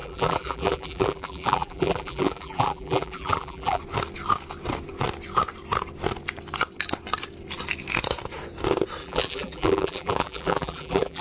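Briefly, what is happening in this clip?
Thin sheets of clear ice being bitten and chewed close to the microphone: a continuous run of crisp crunches and cracks as the ice snaps between the teeth, over a steady low hum.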